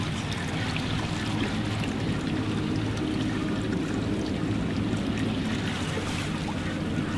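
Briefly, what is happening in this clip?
A boat engine running steadily with a low hum, with water sloshing around the hull.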